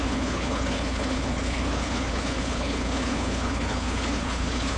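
Steady machine hum: a constant low drone with an even hiss over it and no change in level.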